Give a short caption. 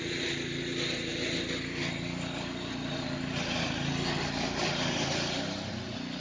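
Billy Goat power rake's small petrol engine running steadily under load while its spinning tines rip dead thatch out of the lawn, a constant engine drone with a rushing noise over it that swells and eases slightly as the machine is pushed along.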